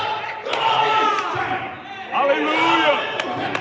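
A man's loud voice in long, drawn-out sung phrases through a microphone, bending in pitch, with a short break near the middle. Scattered handclaps sound throughout.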